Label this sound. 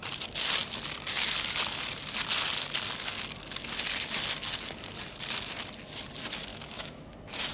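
plastic bag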